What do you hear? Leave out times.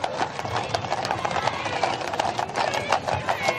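Hooves of carriage horses and mounted escort horses clip-clopping on a paved road, many irregular knocks, over the chatter of crowd voices.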